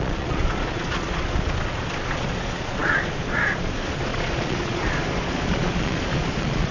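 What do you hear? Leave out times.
Steady rain falling on trellis foliage and ground, a continuous even patter.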